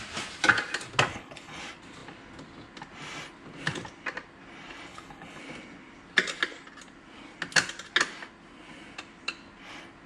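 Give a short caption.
A screwdriver tightening hose clamps on oil catch-can hoses makes irregular small metallic clicks and taps, with a faint steady hum beneath.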